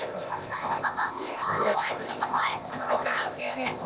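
Several people talking and exclaiming at once in indistinct, overlapping chatter, with some high-pitched voices.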